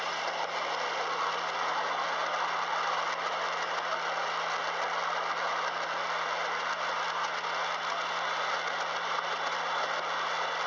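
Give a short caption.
Miniature railway train running steadily along its track, a continuous drone of the locomotive and wheels heard from aboard.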